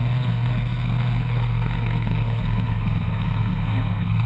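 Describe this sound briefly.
Engine of a handlebar-steered off-road vehicle running at a steady cruising speed, a constant low drone with a rushing noise over it.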